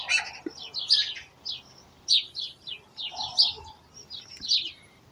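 Small birds chirping: a faint, irregular string of short high chirps.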